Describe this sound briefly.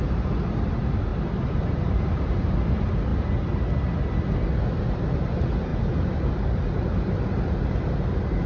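Steady low rumble of tyre and road noise inside a car's cabin at highway speed.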